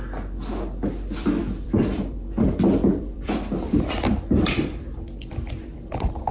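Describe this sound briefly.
Irregular light knocks and clicks, a few at a time with gaps between.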